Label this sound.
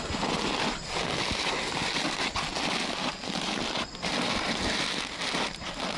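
plastic sack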